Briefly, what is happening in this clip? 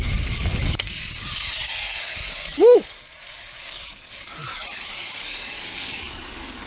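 Zipline trolley pulleys running fast along the steel cable with wind rushing past.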